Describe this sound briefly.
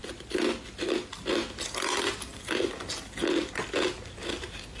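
Hard clear ice chunks being bitten and chewed: a close, quick run of sharp crunches and cracks.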